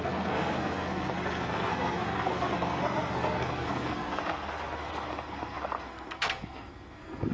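Dodge Dakota V8 pickup engine running steadily as the truck rolls slowly past on a gravel lane, the hum dropping away about three and a half seconds in. A short sharp noise follows a couple of seconds later.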